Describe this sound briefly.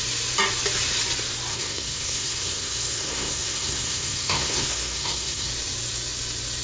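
Chunks of beef stew meat sizzling steadily as they brown over high heat in a stainless steel stockpot, with a few light clicks of chopsticks against the pot as pieces are turned and lifted out.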